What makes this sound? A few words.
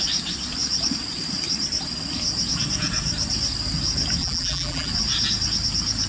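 insects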